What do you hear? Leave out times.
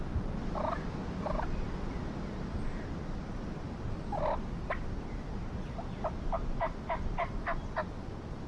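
Wild turkeys gobbling: several short calls.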